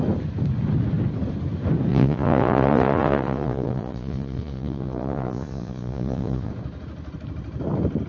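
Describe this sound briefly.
Wind buffeting the microphone in gusts.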